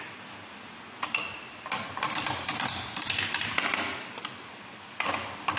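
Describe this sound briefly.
Marbles rolling and clattering through a balsa-wood marble run's wheel pockets and runways.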